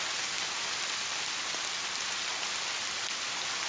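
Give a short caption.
Steady rain falling: an even hiss full of small drop ticks.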